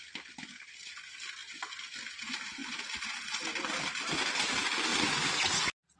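Racing kambala buffaloes splashing through the flooded mud track, the sloshing growing steadily louder as they approach and then cutting off suddenly near the end.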